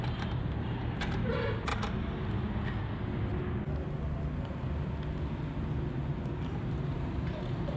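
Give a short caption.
Ambience at an open-air charcoal grill: a steady low rumble of road traffic with scattered sharp clinks and scrapes of metal skewers and a coal shovel.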